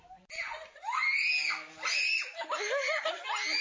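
A young child squealing and laughing while being lifted in the air: high-pitched cries that rise and fall, starting about half a second in.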